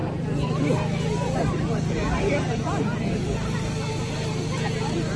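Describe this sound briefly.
Chainsaw cutting into a block of ice, its motor running with a steady drone under crowd chatter.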